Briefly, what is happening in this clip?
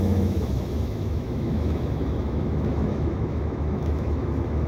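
Cabin noise inside an Irish Rail 2800 class diesel railcar on the move.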